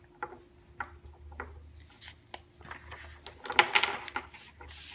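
Wooden Camelot Jr. puzzle blocks clicking and knocking against each other and the wooden base as they are set in place, with a quick cluster of clatter about four seconds in. A short rustle follows near the end.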